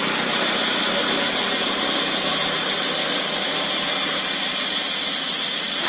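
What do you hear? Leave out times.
Steady high drone of insects with a hiss of outdoor background noise.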